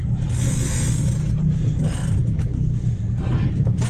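Outboard motor idling with a steady low rumble, with a few faint knocks on top.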